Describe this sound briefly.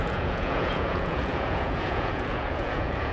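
Jet airliner passing.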